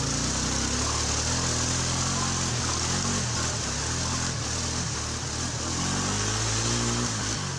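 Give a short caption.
ATV engine running and revving up and down under load as the quad drives through a muddy trail.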